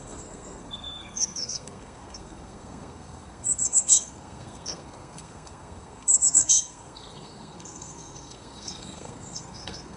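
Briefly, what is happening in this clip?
Small songbird chirping.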